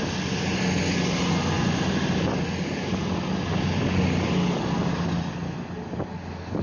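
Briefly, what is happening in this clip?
Class 222 Meridian diesel multiple unit moving away past the platform, its underfloor Cummins diesel engines giving a steady drone over wheel and rail noise.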